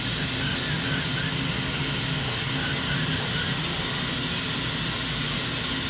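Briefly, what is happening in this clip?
Mini Kossel Pro delta 3D printer printing: its stepper motors and belt-driven carriages whir in shifting tones as the effector moves over the print, over a steady hiss.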